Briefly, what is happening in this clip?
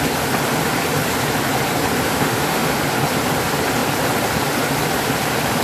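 Shallow stream rushing steadily over a small cascade of rocks.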